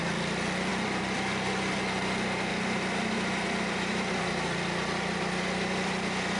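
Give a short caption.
TimberKing 2020 portable band sawmill running steadily as its blade cuts along a log.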